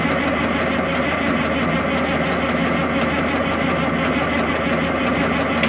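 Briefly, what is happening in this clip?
Big diesel engine idling steadily while still cold, shortly after start-up.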